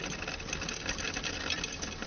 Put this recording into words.
geldzählmaschine, direktmikrophonierung, Vorgang 01, soundmap nrw - sound in public spaces - in & outdoor nearfield recordings